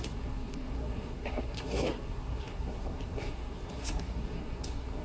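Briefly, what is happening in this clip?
A person eating a forkful of thick, chewy instant ramen noodles.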